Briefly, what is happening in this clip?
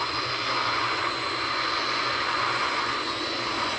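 Cordless drill turning a hole saw through the top of a plastic 55-gallon barrel. It starts in a few short bursts that spin up and down.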